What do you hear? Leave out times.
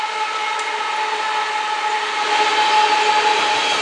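A Union Pacific coal train approaching and crossing an overhead bridge.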